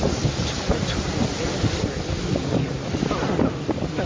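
Wind buffeting the microphone, an uneven low rumble, over water moving around a small boat on the river.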